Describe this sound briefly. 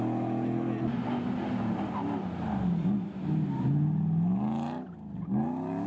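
Mercedes-Benz 5-litre V8 rally car driven hard, its engine note climbing steeply and dropping back again and again as it accelerates, shifts and lifts. A few brief tyre squeals come through in the corners.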